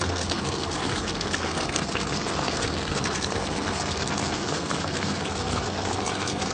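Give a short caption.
Beef and broccoli in a brown sauce simmering and sizzling in a pan, a steady, dense crackle and bubbling.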